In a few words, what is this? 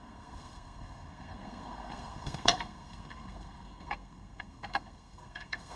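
knocks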